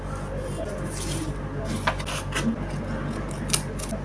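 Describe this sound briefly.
Washi tape and paper being handled on a journal page: scattered crisp rustles, crackles and small clicks, with a few short tearing sounds, over a steady low hum.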